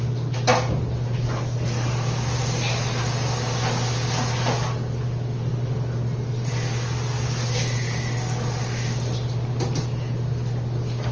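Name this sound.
hum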